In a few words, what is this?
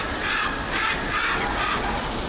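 bird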